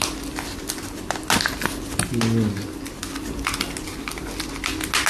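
Clear plastic card sleeves and cardboard packing crinkling and clicking as they are handled and pulled apart, in irregular sharp crackles.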